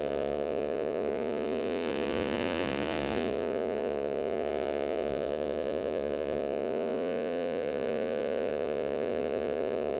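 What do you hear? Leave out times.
Piped three-cylinder two-stroke Polaris Ultra 680 snowmobile engine, swapped into a quad, running under way. Its pitch rises and falls with the throttle, and it mostly holds a steady cruise.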